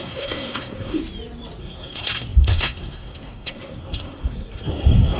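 Dry twigs and brushwood rustling and snapping as a bundle is handled and pushed into a tandoor, with two sharp snaps about halfway through and a few lighter cracks after. A low rumble comes in near the end.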